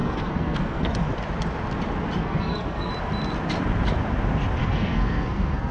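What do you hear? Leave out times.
Wind buffeting the microphone of a camera on a moving bicycle, over steady road and tyre rumble.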